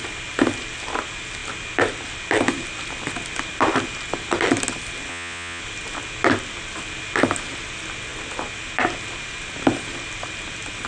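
Chopsticks mixing instant yakisoba noodles with their sauce in a plastic tray: faint, irregular clicks and taps as the chopsticks knock against the tray and turn the noodles.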